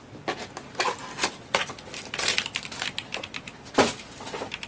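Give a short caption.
Scattered light clicks and taps at an irregular pace.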